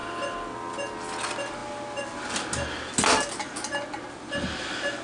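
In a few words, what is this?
patient monitor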